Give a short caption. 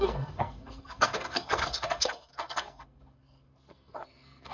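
Plastic toy horse figures tapped and clattered on a wooden floor: a quick run of sharp taps.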